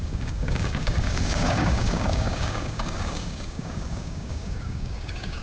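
Mountain bike rolling fast down a dirt forest trail: wind rushing over the microphone over the crunch and rattle of tyres on dirt and leaf litter, with a sharper clatter about one and a half seconds in.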